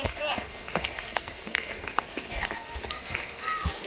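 Irregular footfalls of children running down a steep grassy slope, with faint distant voices calling.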